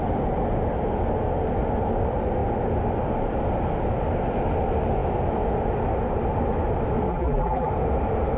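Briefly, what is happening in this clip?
London Underground train running on the rails: a steady noise, with most of its weight low down.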